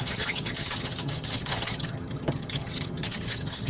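Crinkling and crackling of a foil trading-card pack wrapper as hands tear it open and handle it, loudest at the start and again about two seconds in.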